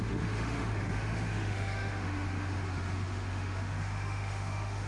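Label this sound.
wheel loader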